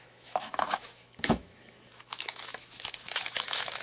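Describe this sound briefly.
Trading cards slid against each other by hand.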